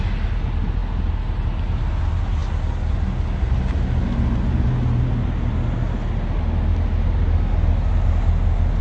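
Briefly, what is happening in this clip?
A car engine idling steadily, a low even hum with no change in speed.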